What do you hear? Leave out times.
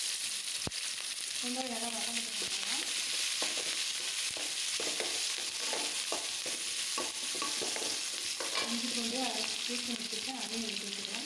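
Chopped shallots and curry leaves sizzling in hot oil in an aluminium kadai, under a steady hiss. A slotted metal ladle stirs them, scraping and tapping against the pan.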